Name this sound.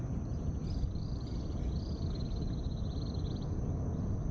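bird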